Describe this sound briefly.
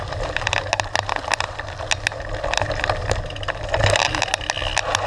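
Mountain bike riding down a rough dirt trail: a steady tyre and wind rumble, with frequent sharp clicks and rattles from the bike and grit on the rough ground.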